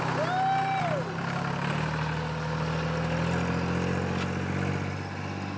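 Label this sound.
tractor engine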